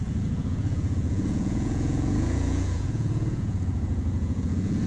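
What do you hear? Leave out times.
Kawasaki Brute Force 750 ATV's V-twin engine running under throttle, its pitch rising and falling as the rider works the throttle.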